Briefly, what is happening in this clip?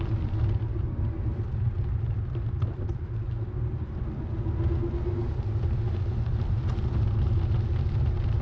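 Wind buffeting the microphone of a camera on a moving bicycle: a steady low rumble and rush.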